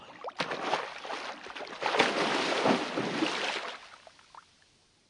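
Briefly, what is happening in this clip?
Water splashing as a snorkeler in fins dives under from the surface.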